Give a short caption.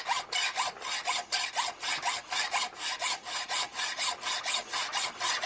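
Hacksaw cutting through a 4140 steel bar clamped in a vise: a steady rhythm of back-and-forth rasping strokes.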